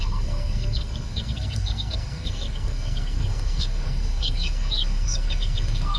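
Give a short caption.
Baby chicks peeping: many rapid, short, high-pitched chirps, over a low steady rumble.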